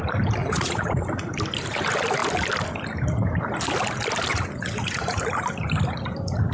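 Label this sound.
water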